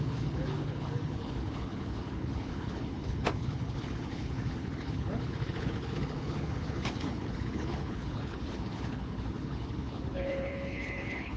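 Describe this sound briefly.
Steady low engine rumble, with a few sharp knocks scattered through it.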